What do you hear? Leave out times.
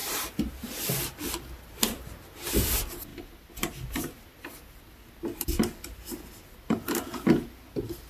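Hands handling a ball-jointed doll and its wrappings: irregular rubbing and rustling swishes.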